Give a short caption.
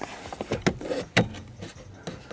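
Plastic clicking, knocking and scraping as the VW Golf 5 instrument cluster and its dashboard trim are worked loose and pulled out by hand, in irregular bursts of small clicks.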